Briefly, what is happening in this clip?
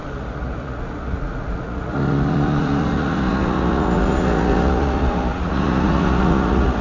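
Motorcycle engine heard from the rider's helmet camera, accelerating through the gears: the engine note rises, drops back at each shift and rises again.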